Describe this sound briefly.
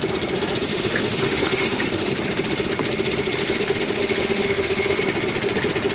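Steady rain falling, with scattered sharp drips over a steady low hum.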